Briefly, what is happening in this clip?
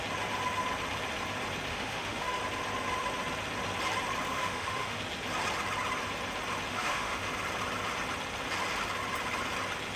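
Milling machine running a 20 mm slot drill through a bracket.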